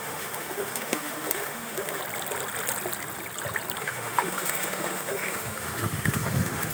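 Steady rush of a muddy river swollen with rain water, flowing fast past the bank. A low pitched hum starts faintly about four seconds in and grows louder right at the end.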